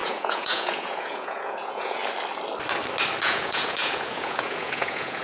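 A spoon clinking and tapping against a plate while chilli powder is spooned into a pan: one sharp clink a little before a second in, then a quick run of about five clinks three to four seconds in.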